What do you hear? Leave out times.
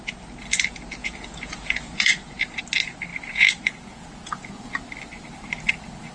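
Scattered light clicks and taps of a small pin being worked by hand into a 3D-printed plastic airsoft pistol grip.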